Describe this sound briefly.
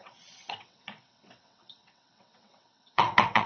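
Salt being shaken out of a cylindrical salt canister: a few short hissing shakes.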